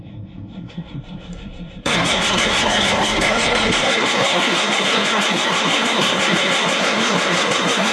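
Caterpillar 3406B inline-six diesel being cranked by its starter motor: a knock as it engages about a third of half a second in, then steady, evenly pulsing cranking that is much louder from about two seconds in. The engine turns over without firing, which the owner puts down to no 12 volts reaching the fuel shutoff solenoid.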